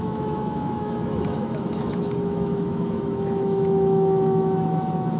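Cabin noise of an Airbus A321 rolling out after landing: a steady rumble with the engines' whine slowly falling in pitch as they spool down.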